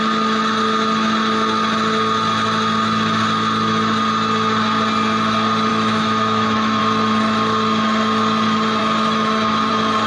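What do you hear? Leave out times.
Many instruments sustaining a drone on the notes A and E: a loud, steady chord of held tones with no breaks.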